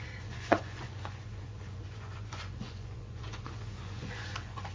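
Paper sticker sheets being handled on a desk: a few soft taps and rustles, the sharpest tap under a second in, over a low steady hum.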